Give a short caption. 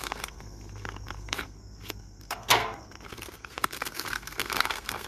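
Thin green plastic ration bag crinkling and rustling as hands open it and rummage inside.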